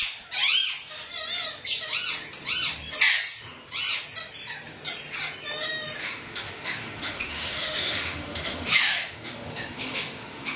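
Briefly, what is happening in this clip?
Indian ringneck parakeets calling.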